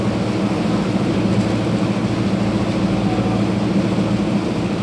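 Engine of a motorized bangka outrigger boat running steadily under way, a constant low drone with no change in speed.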